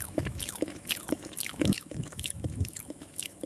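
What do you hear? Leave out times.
Close-miked eating of soft rice noodles in coconut sauce.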